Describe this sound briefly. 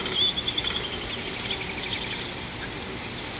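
Bush ambience: many small birds chirping and calling in short, repeated notes over a steady high insect drone.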